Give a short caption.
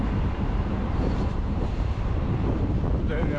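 Busy street ambience on a walking camera: a steady low rumble of road traffic.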